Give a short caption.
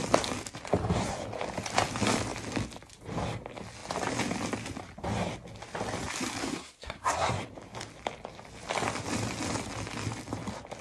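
Blocks of gym chalk crushed and crumbled by hand, with powder and crumbs falling onto a heap of chalk: dense, irregular crunching and crackling.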